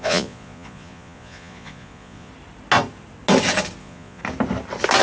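Objects set down on a metal-topped workbench: sharp knocks as a glass jar with a metal screw lid is put down, then a longer clatter near the end as a rotary tool with a cutting disc is laid beside it.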